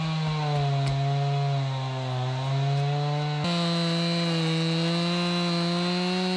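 Chainsaw mounted in a Granberg chainsaw mill, running under load as it rips a log lengthwise into rough lumber. A steady engine drone steps up slightly in pitch about three and a half seconds in, then cuts off abruptly just before the end.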